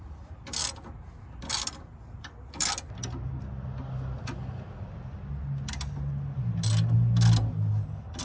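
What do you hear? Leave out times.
Socket ratchet and wrench working a nut on a steel strut tower brace.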